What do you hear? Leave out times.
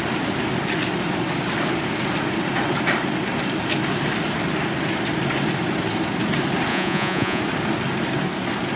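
Steady low engine rumble.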